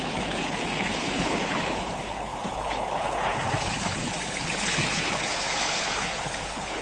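Small waves washing gently onto a sandy shore, a steady, even surf noise.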